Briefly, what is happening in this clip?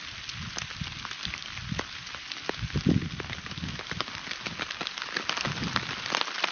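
Steady rain, with many drops tapping on a tarp overhead.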